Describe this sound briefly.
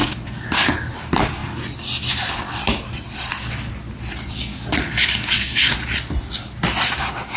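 Tarot cards being leafed through by hand: faint slides and soft clicks of cards against each other.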